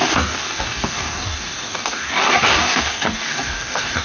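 Leaves and twigs rustling and crackling as a young Bornean orangutan gathers and works them into a nest, with several sharp snaps and a denser rustle in the middle.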